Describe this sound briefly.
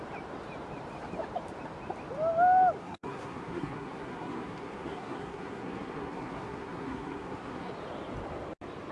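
Chickens calling.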